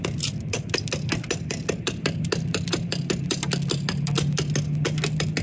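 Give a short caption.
Homemade straight machete chopping into a stick of wood held upright on a chopping block.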